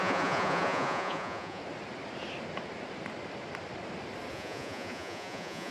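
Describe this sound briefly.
Water of a stream rushing.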